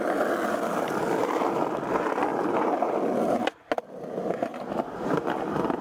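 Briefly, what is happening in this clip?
Skateboard wheels rolling over pavement, a steady rolling rumble.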